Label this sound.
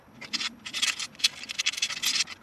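razor blade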